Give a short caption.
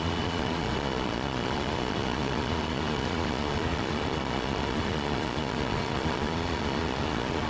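Siemens Charger SC-44 diesel-electric locomotive's engine running steadily, a continuous hum with several steady tones.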